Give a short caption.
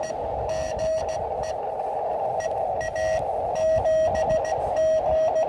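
Morse code (CW) from an Elecraft KX2 QRP transceiver: a single steady-pitched beep keyed on and off in dots and dashes over a band of receiver hiss.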